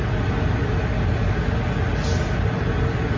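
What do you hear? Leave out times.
Pot of fish simmering in vinegar under a glass lid on a gas burner: bubbling and hissing over the flame's steady low rush.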